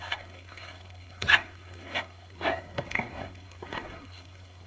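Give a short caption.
Crab shell being cracked and picked apart by hand, close up: a run of irregular snaps, clicks and wet squishes of the meat.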